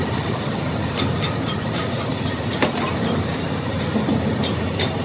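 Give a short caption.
Electric motor driving a donkey piston water pump on a test bench, running with a steady mechanical clatter and scattered clicks.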